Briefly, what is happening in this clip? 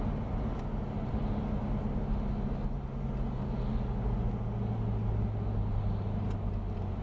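Car engine and road noise heard from inside the cabin on a wet road.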